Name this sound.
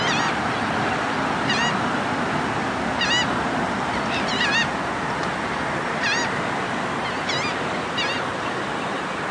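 birds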